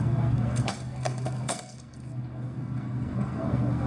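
Three sharp knocks of rattan swords striking shields during armoured sparring, spaced about a third to half a second apart, the last the loudest.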